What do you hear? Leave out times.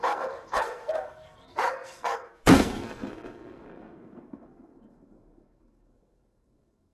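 Fireworks going off.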